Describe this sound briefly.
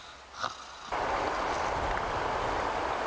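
A person snoring loudly.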